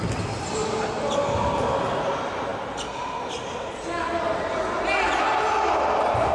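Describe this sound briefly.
Futsal game sounds echoing in a sports hall: a few sharp ball kicks and thuds on the court over players' voices.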